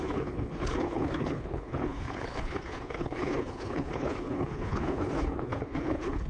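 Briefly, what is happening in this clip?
Strong wind buffeting the microphone on a sailboat under sail: a dense, low rumble that gusts up and down without a break.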